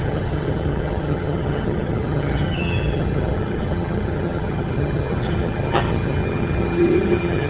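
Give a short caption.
SMRT Circle Line C830 metro train running, heard from inside the car: a steady rumble of wheels on track.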